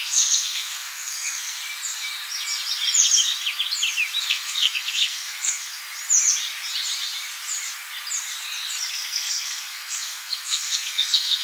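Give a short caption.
Small birds chirping and singing.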